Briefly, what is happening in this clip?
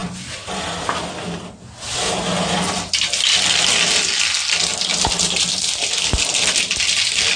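Pots, a lid and a plastic jar clatter as they are handled.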